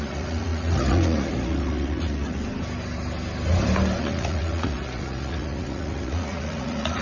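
Car engine idling and revving up briefly three times as the car creeps forward. Its tyre crushes small cardboard and plastic objects with a few short sharp cracks.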